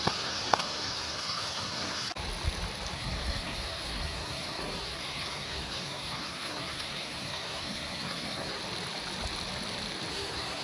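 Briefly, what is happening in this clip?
Steady rush of running water.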